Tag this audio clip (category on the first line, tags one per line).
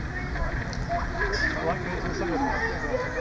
Soundscapes > Nature
phenological-recording
field-recording
artistic-intervention
sound-installation
data-to-sound
alice-holt-forest
natural-soundscape
weather-data
nature
raspberry-pi
Dendrophone
soundscape
modified-soundscape